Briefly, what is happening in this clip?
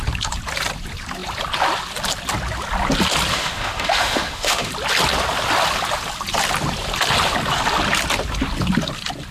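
Water slapping and lapping irregularly against the hull of a small outrigger boat riding at anchor, over a low wind rumble on the microphone.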